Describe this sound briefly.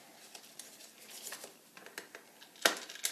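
Scattered plastic clicks and taps as the bottom cover of a Lenovo ThinkPad P50 laptop is pried at with a tool and its snap-in tabs let go; one sharp click.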